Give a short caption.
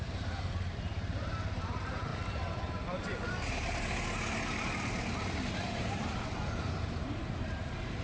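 A vehicle engine running with a steady low rumble under people's voices.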